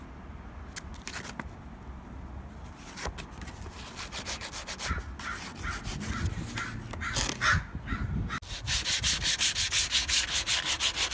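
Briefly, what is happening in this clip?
Hand sanding a pine paddle strop with a folded sheet of sandpaper.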